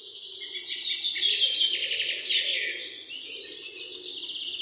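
Many small birds chirping and twittering at once, a dense overlapping chorus that builds up over the first second, with a fainter lower murmur underneath.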